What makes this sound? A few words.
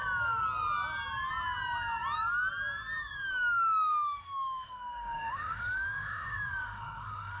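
siren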